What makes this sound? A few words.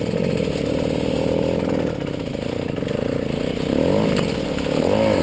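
dirt bike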